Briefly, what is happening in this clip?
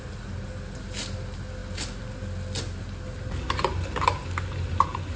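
Cooking in an aluminium pressure cooker pot on a gas stove: a steady low hum.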